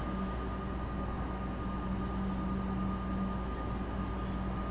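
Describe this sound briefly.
Steady low hum and rumble with a constant tone from a train standing at the station platform.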